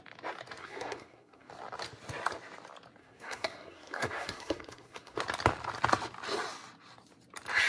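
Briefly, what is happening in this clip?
Paper pages and a card cover rustling and scraping in irregular swishes as a hand-sewn junk journal is turned and handled during stitching.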